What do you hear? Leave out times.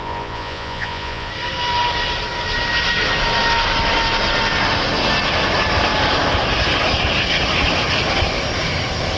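An Airbus A350's Rolls-Royce Trent XWB turbofans at low takeoff thrust as the airliner climbs past.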